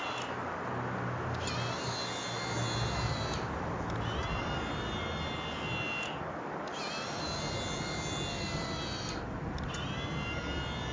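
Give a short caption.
Small electric motor of a SportsPan motorised pan head whining as it turns a 4.5 kg load of two house bricks.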